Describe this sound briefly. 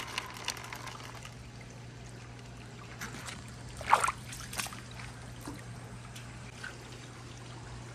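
Water pouring and trickling down a wooden water marble run.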